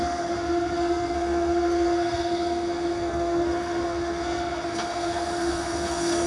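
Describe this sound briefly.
Cab of an electric freight locomotive under way: a steady hum with two clear constant tones over a low rumble, and a few faint light clicks.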